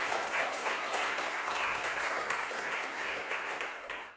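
Audience applauding steadily, thinning out near the end and then cutting off abruptly.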